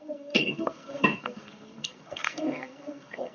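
A person biting into and chewing a barbecue beef and bacon sandwich on a soft bun: soft, moist, irregular eating sounds that start about half a second in.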